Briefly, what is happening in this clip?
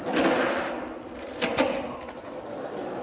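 Skateboard wheels rolling over rough concrete, with sharp clacks and knocks from the board and trucks, the rolling noise swelling and fading several times.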